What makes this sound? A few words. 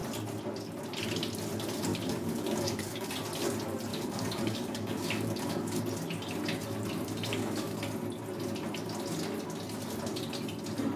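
water tap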